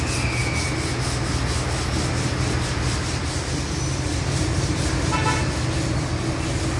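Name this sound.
engine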